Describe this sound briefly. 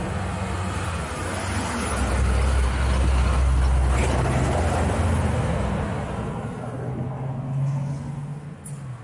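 Road traffic passing through an intersection, heard from a stopped, silent electric motorcycle.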